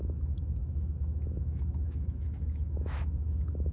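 Hooked small black drum splashing at the surface, with a short splash about three seconds in as it is lifted out of the water, over a steady deep rumble and a few light ticks.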